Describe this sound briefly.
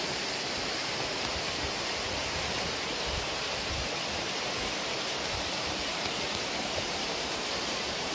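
Mountain stream rushing over rocks, a steady even wash of water.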